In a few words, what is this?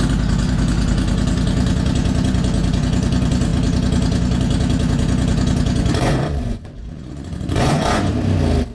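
ATV engine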